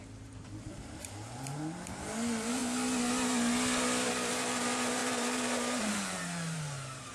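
Suzuki Samurai engine revving up under load as the 4x4 climbs through mud. It holds high revs with a steady hiss for about four seconds, then eases off and the pitch falls away near the end.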